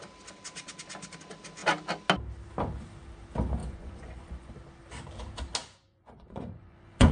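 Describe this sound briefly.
Irregular clicks, taps and knocks of a metal gas mask canister and its lid being handled on a steel workbench.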